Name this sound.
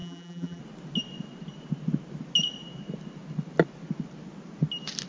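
chirping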